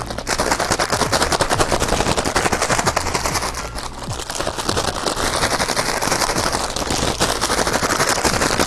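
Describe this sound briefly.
A small plastic snack bag being shaken hard.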